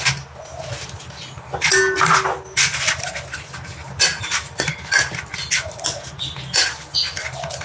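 A metal fork mashing soft fermented cassava (tapai ubi) in a stainless-steel bowl: repeated light clinks and scrapes of metal on metal. A short pitched sound comes from the background about one and a half seconds in.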